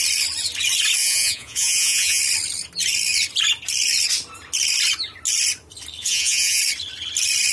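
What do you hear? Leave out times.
Budgerigar chick begging while being fed by a parent at the nest-box entrance: rapid, high, raspy calls in continuous bursts broken by short pauses.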